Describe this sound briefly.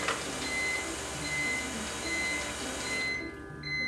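Electric fuel pump running as the new fuel system is purged, with fuel rushing out of the open line into a plastic jug as a loud hiss.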